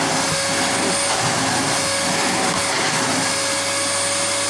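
AEG PowerForce bagged cylinder vacuum cleaner running steadily at reduced suction, its floor nozzle on carpet, with one knock about halfway through. Right at the end its motor winds down, the whine falling in pitch.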